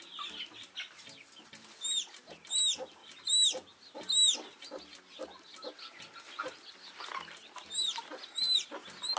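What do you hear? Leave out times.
Chicks peeping.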